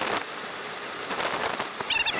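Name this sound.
wind noise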